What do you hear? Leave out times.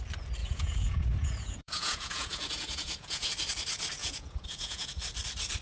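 Quick, repeated rubbing and scratching of a drawing stick and hand on rough concrete as shading is worked into a pavement drawing.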